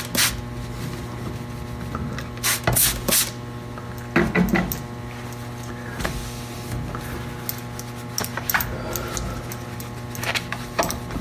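Trigger spray bottle squirting polish onto a varnished hull: four quick squirts, then two or three more about two and a half seconds in. A cloth then wipes over the finish with light rubs and taps, over a faint steady hum.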